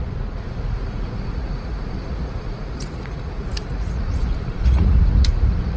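Wind buffeting the microphone as a steady low rumble, gusting stronger about five seconds in, with a few sharp clicks and a couple of faint high chirps over it.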